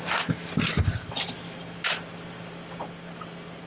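Clicks and metallic knocks from a sailboat's propeller shaft and its coupling being turned and handled by hand, a few in the first two seconds, one with a short clinking ring, over a steady low hum.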